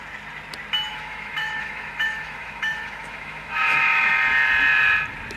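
Tsunami sound decoders in model diesel locomotives: the bell strikes four times, then the horn sounds one long chord blast of about a second and a half over a faint diesel engine sound. The owner thinks the horn sound on the RSD-4/5 needs changing.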